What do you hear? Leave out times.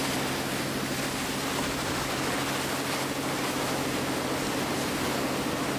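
A boat's engine running steadily under way, with a constant rush of water along the hull.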